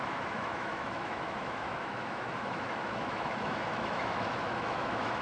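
CFR Class 60 (Electroputere LDE 2100) diesel-electric locomotive with its Sulzer engine, approaching at low speed as a steady engine-and-rail noise that grows slightly louder near the end.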